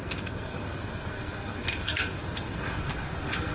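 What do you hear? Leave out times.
Stainless steel soap beveller shaving the edges of a soap bar.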